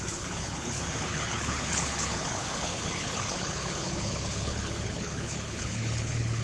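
Low, steady rumble of a motor vehicle's engine running, with a hum that swells louder near the end.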